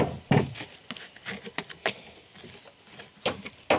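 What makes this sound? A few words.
angle grinder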